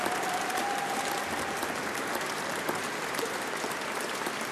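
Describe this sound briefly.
Concert audience applauding steadily.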